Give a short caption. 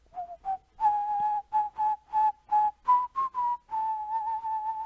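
A person whistling a slow tune, with long held notes and quicker ones, and sharp clicks in among the notes.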